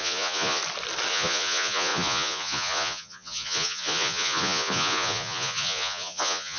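Brown paper, clear plastic tape and corrugated cardboard wrapping crinkling and rustling as a parcel is unwrapped by hand, with a short pause about two and a half seconds in.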